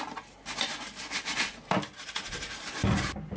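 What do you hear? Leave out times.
Scrubbing brush scrubbing a wet plastic PC front panel.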